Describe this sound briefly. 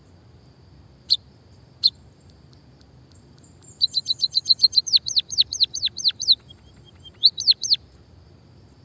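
White-headed munia singing: a few single chirps.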